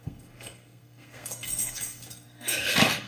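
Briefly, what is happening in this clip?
Two small dogs play-fighting: faint for most of the time.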